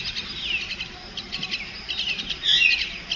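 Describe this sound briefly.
Common mynas chirping: many short, high, falling calls in quick runs.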